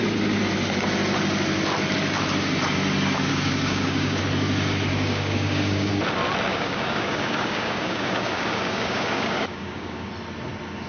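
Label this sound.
flowing water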